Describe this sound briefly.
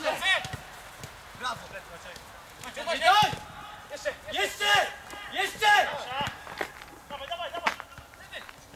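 Footballers' voices calling and shouting across the pitch during play, with a few sharp thuds of the ball being kicked.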